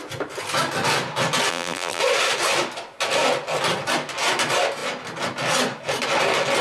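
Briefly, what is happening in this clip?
Homemade zip-tie brush on a hand-cranked drum drain snake scraping and rasping inside a dryer vent pipe as the cable is twisted and forced around the pipe's 90-degree bends. The strokes come quick and irregular.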